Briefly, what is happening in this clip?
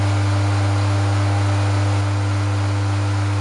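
Pierro Espresso Silver commercial espresso machine's pump running during a shot extraction.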